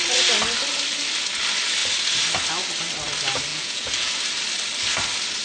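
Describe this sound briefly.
Spaghetti aglio olio sizzling in a frying pan while metal tongs toss it. There are frequent short clicks and scrapes of the tongs against the pan over a steady frying hiss.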